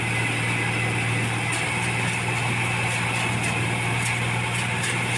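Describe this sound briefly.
New Holland 1545 combine harvester running steadily as it harvests rice: a loud, even engine hum with the machine's workings.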